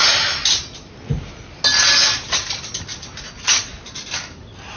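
Stainless steel kitchen rack parts clinking and scraping against each other as the frame pieces are picked up and handled, in a few short bursts of clatter, loudest about two seconds in.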